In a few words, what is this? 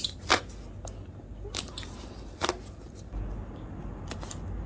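scissors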